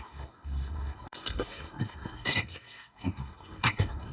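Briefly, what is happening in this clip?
Metal spoon stirring a soy-sauce seasoning in a ceramic bowl, clinking and scraping against the sides in quick, irregular taps.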